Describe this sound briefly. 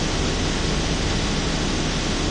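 Steady rushing noise, even and unbroken, with a low hum beneath it.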